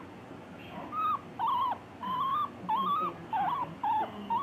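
Guinea pig squealing in distress while its nails are clipped: a run of about seven short, wavering calls starting about half a second in.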